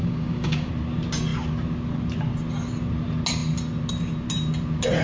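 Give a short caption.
Spoon and chopsticks clinking and scraping against brass bowls while a man eats beef bone soup with rice, with short clicks scattered throughout. A steady low hum runs underneath.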